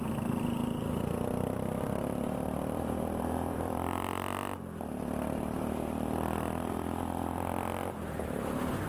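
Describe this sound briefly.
Motorcycle engine running under way.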